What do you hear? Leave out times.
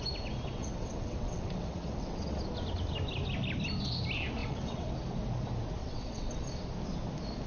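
Birds chirping and calling.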